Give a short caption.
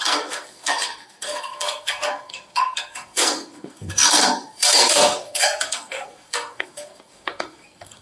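Scattered light clicks, taps and knocks of hands and tools working on a wall-mounted solar floodlight and its cable up in the roof frame, with short silent gaps between them.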